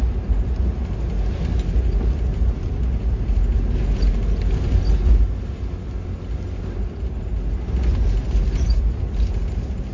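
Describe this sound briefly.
Car on the move.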